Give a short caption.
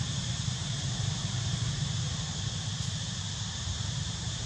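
Steady forest ambience: an even high hiss like insects droning, over a low rumble, with no monkey calls standing out.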